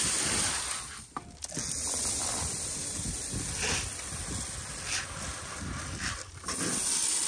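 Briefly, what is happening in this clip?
Chickpea seed and fertilizer granules pouring from plastic tubs into a seed drill's metal hopper, a rattling hiss in several stretches with abrupt breaks between them.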